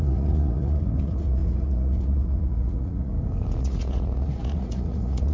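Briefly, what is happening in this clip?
Car engine and road rumble heard inside the cabin at low speed, the engine note rising and falling.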